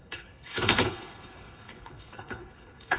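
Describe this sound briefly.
Hand tools clicking and clanking on a Ford Transit's rear caliper bracket bolts as the mechanic strains to break them loose.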